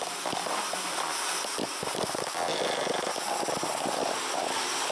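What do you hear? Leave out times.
Hornby OO gauge Class 37 model locomotive running with four coaches around the layout: a steady purring motor whirr with scattered clicks.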